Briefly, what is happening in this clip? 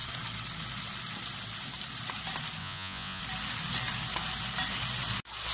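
Chopped onions, tomatoes and peppers sizzling steadily in hot oil in a stone-coated frying pan as they are stirred, with a few light clicks against the pan.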